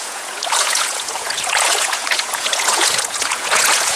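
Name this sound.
kayak splashing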